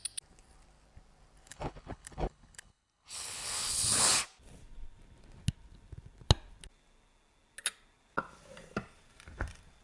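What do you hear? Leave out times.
Small sounds at a watchmaker's bench.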